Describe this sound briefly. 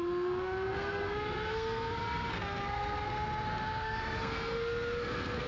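Race motorcycle's engine under hard acceleration out of a corner.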